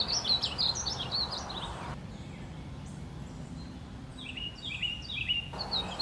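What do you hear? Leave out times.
Male painted bunting singing.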